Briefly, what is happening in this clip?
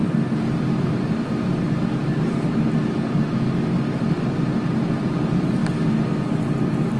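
Cabin noise inside an Airbus A330-300 airliner as it taxis: a steady, even drone with a few faint steady whining tones above it.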